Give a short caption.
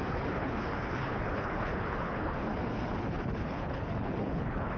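Loud, steady wind rushing over a selfie-stick camera's microphone as a tandem paraglider flies.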